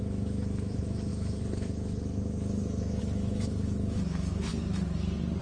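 A motor engine running steadily at idle, its note shifting slightly about four seconds in, with a few faint sharp clicks.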